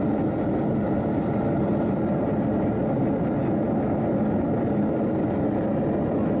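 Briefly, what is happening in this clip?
Homemade gas-fired furnace built from a spin-dryer casing, with a washer-dryer blower feeding its burner, running flat out: a steady, loud rushing of burner flame and fan while it heats brass.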